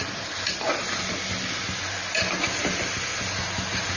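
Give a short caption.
Diced ridge gourd and drumstick pieces sizzling in oil in an aluminium pot while a metal spoon stirs them, with scattered clinks and scrapes of the spoon on the pot.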